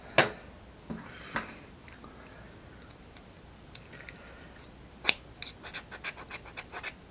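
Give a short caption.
Small fire steel (ferro rod) being scraped with a sharp metal edge.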